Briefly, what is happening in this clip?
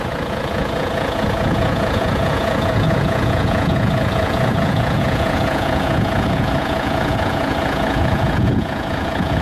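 Mercedes-Benz Actros 3241 concrete mixer truck's V6 diesel engine idling steadily, with a steady mid-pitched whine running over the rumble.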